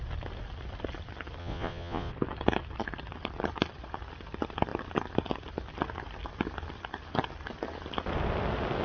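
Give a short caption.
Rain heard from under a fabric tarp: scattered single drops tap on the tarp overhead.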